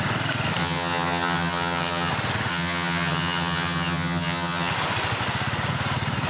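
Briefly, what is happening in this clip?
Strong gusty wind buffeting the microphone: a loud, steady rumble with a rushing hiss over it.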